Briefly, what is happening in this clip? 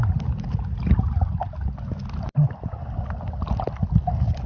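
Muffled underwater sound of snorkeling heard through a submerged camera: a low, uneven rumble of moving water and bubbles.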